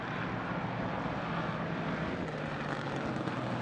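Street stock race car engines running steadily on the oval track.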